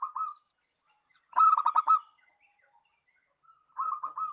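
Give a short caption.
Zebra dove (perkutut) cooing.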